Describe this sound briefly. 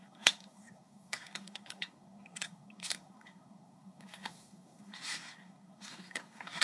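A clear plastic CD jewel case being handled: irregular sharp clicks and clacks with short rustles, spread through the whole stretch.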